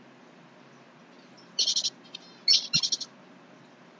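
A small bird chirping: two short bouts of high calls, about two and three seconds in.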